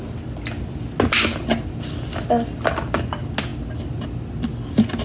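Sharp plastic clicks and knocks from a liquid-starch jug, plastic bowls and a stirring spoon on a plastic tray while slime activator is poured and stirred. About seven scattered clicks, the loudest a little over a second in.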